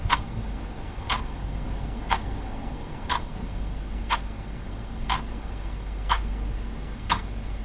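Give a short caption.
A clock ticking steadily and evenly, faint and unaccompanied.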